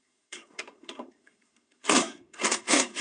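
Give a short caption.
Cordless drill-driver run in short bursts several times.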